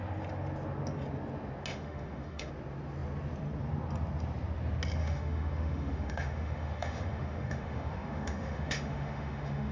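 Metal fork and spoon clinking and scraping against a ceramic plate, about ten scattered clicks, over a steady low hum.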